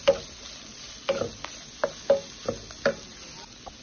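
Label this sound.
stir-frying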